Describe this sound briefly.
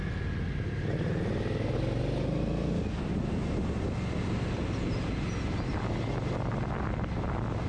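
Indian Scout Sixty's liquid-cooled V-twin engine running on the road.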